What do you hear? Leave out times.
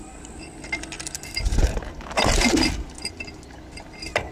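Irregular sharp clicks and clinks, a dozen or so, from a bird pecking at and gripping the rim of a clear cup at a feeder.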